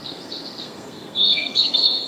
Soundscapes > Nature
Singing birds in the morning Mic: Matched stereo pair NT5 Rode Recorder: Zoom H5
ambiance, field-recording